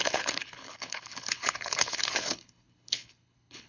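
Foil trading-card pack wrapper crinkling and tearing as the pack is opened, dense crackling for about two and a half seconds, then a couple of faint brief rustles.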